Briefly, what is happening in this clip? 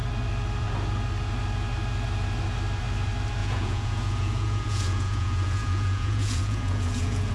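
Vehicle engine running steadily at low speed, a deep even hum.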